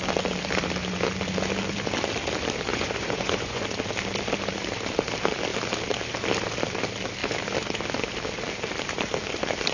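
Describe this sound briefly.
Steady rain falling on a surface, a continuous hiss full of individual drop impacts.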